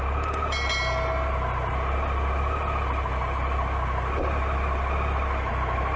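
Triumph Tiger XC motorcycle's three-cylinder engine idling steadily, with a short bright chime about half a second in.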